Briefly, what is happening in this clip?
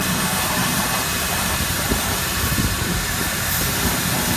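Compact electric pressure washer running steadily: its motor-driven pump hums under the hiss of the water jet.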